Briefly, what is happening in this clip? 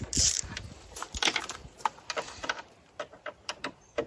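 Hand ratchet driver with a Torx 30 bit, clicking rapidly as headlamp retaining screws are undone, in two long runs with a short break between.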